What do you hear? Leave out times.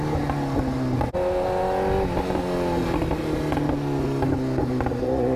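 Superbike's inline-four engine under way, its revs climbing and dropping again and again as the rider accelerates, changes gear and rolls off the throttle.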